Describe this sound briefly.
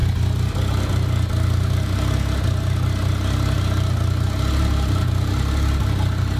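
Toyota 2JZ 3.0-litre inline-six with a big single turbo idling steadily and loudly, with a deep, even rumble. This is the freshly built engine's first run on a rough base map, before its idle has been set up.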